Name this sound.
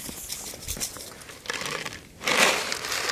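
pouring kibble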